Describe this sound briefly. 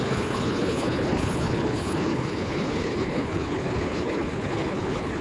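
Steady rushing of a fast-flowing river, a constant deep wash of water.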